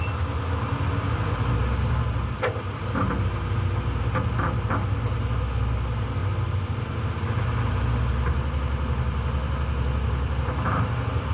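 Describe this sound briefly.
An old pickup truck's engine running steadily, heard close up from the hood, while the truck manoeuvres and pulls slowly away. A few light clicks and two short high squeaks cut through now and then.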